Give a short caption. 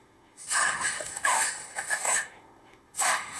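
Audio of a Shiba Inu's frantic indoor romp playing back from a phone video: bursts of scrabbling and clattering.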